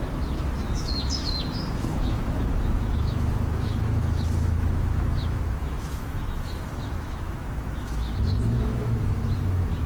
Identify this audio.
Soundscapes > Nature
A recording next to a canal. Wombourne, South Staffordshire. Day time.